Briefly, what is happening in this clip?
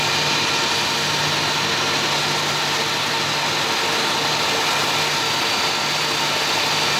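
Airbus A320 jet engines running at idle on stand.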